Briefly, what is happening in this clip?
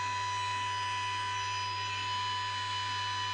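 3D-printed 80 mm centrifugal impeller fan on a brushless motor, running with a loud, steady high whine.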